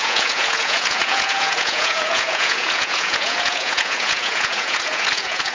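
Audience applauding, dense clapping with a few brief calls from the crowd, dying down a little near the end.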